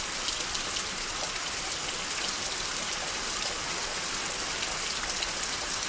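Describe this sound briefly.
Steady rain falling: an even hiss with scattered sharper drip ticks.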